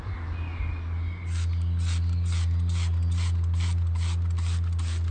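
Hand trigger spray bottle of tyre cleaner being pumped quickly onto a tyre, starting about one and a half seconds in. Each pull of the trigger gives a short hiss, about two to two and a half a second. A steady low hum runs underneath.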